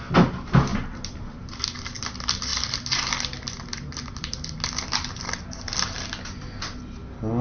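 Hockey card pack wrapper being torn open and crinkled, with the cards inside being handled: faint, irregular crackling and rustling.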